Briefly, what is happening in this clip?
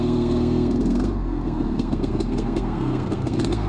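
Honda CR500 two-stroke single running under way off-road.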